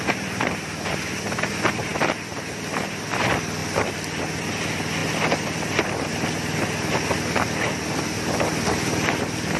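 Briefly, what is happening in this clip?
Jet boat engine running with a steady low drone, wind buffeting the microphone over it, and growing gradually louder.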